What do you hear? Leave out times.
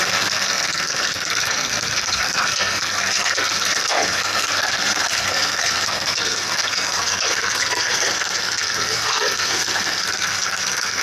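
1920s McCormick-Deering corn binder at work cutting and binding corn, its mechanism making a rapid, steady mechanical clatter. The towing truck's engine hums low underneath.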